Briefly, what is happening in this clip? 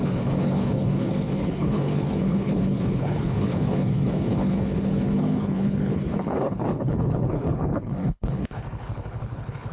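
CFMoto 650NK parallel-twin motorcycle engine running under way.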